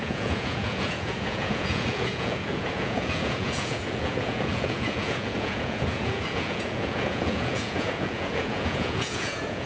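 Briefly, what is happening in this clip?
Coal train's hopper cars rolling steadily past, a continuous rumble of wheels on rail with clicking over the joints.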